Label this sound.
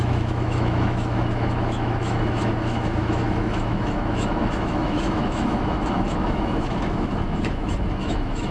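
car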